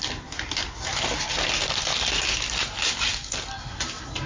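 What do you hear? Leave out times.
Clear plastic jewelry packaging crinkling and crackling as it is handled and opened, in faint irregular crackles.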